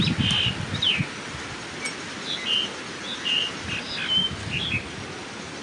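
Small birds chirping: a run of short, quick chirps for most of the first five seconds, with a low rustle of handling noise at the very start.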